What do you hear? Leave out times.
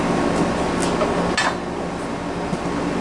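Irregular metal scraping and rasping strokes in a window air conditioner's base pan as a drilled drain hole is worked and cleared by hand, over a steady hum.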